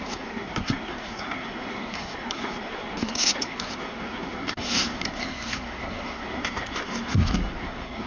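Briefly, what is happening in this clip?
Scattered small clicks and taps from handling an opened Makita 18V battery pack's plastic housing and replacement circuit board.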